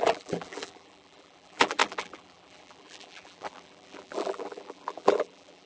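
Plastic air cleaner box being lifted out and handled: a few scattered knocks and rattles of hollow plastic, about two seconds in and again near the end as it is set down.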